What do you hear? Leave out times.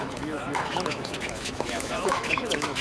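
Pickleball paddles striking the plastic ball: a series of sharp pops at uneven intervals, with people's voices in the background.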